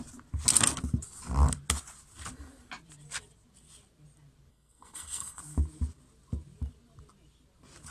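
Rustling and light knocks from a paper notebook and the recording phone being handled close to the microphone, in two bursts: about a second in, and again around five to seven seconds in.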